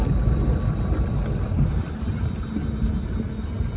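Water rushing and lapping along the hull of a small pleasure boat under way, over a steady low rumble.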